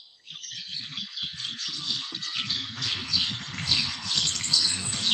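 Birds chirping, many short high chirps fading in from silence and growing louder.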